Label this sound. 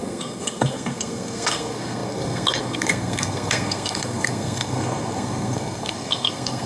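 cat eating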